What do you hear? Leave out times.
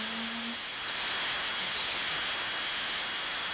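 Constant hiss from a webcam microphone's noise floor.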